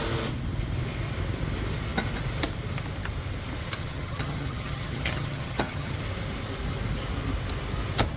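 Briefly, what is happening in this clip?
Cleaver chopping on a cutting board.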